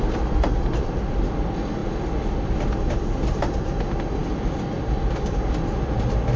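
Steady rumble and rattle inside the upper-deck cabin of a Boeing 747-400 rolling along the runway after landing, with two sharp clicks, one about a second in and another a few seconds later.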